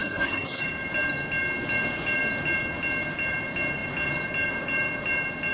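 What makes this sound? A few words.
crossing bell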